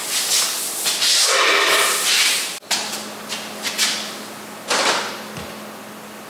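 Handling sounds of a sisal cat scratching post being set down and shifted on the floor, with a louder scraping slide in the middle of the first half. About five seconds in comes a single sharp knock as a white plastic folding step stool is set down.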